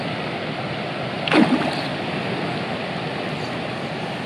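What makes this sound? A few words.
fish splashing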